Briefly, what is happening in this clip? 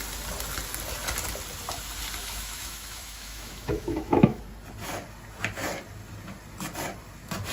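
A glass lid set down on a frying pan.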